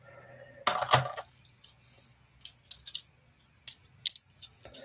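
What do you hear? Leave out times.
Coins being handled by hand, a string of sharp clinks and clicks at irregular intervals as they drop and knock together.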